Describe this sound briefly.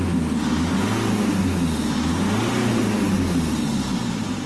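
2011 Mitsubishi Triton's 4D56 2.5-litre four-cylinder turbodiesel heard from inside the cab. It idles.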